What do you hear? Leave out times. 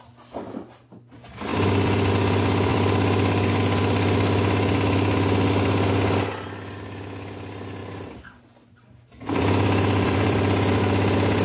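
Industrial sewing machine stitching sailcloth panels of a mainsail together.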